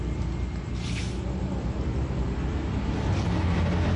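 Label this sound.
vehicle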